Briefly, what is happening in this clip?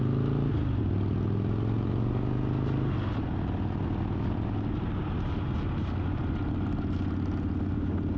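Harley-Davidson Fat Boy's V-twin engine pulling steadily at road speed.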